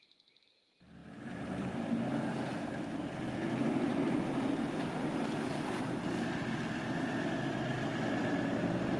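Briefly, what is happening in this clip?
Four-wheel-drive vehicle driving along a dirt track, a steady mix of engine and tyre noise.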